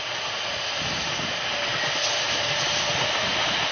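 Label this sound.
electric train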